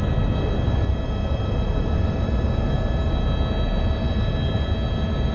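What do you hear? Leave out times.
Helicopter rotor and engine running hard during takeoff and low flight: a steady, loud rumble with several steady high whining tones over it.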